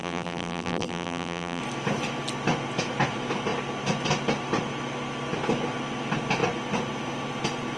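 Popcorn kernels popping inside a running Sharp microwave oven: scattered sharp pops, a dozen or so at irregular intervals, over the oven's steady hum.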